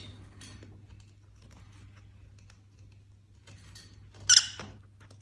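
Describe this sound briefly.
Lovebirds giving short, sharp, high chirps.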